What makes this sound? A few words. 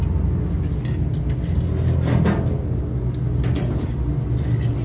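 tongs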